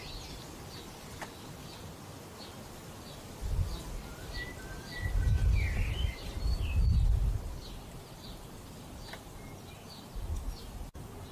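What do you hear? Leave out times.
Small birds chirping and warbling on and off.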